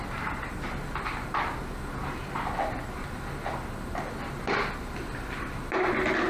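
A few small scattered knocks, then a louder clatter with a short rattle about six seconds in as a small bowl is set down on the floor.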